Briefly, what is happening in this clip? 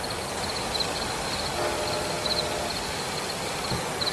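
Night ambience with insects chirping in short, evenly repeated pulses.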